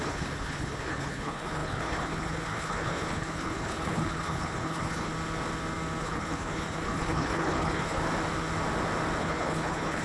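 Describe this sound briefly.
Battery-powered electric motor and propeller of a radio-controlled model aircraft, heard close up on board: a steady whine over wind rush.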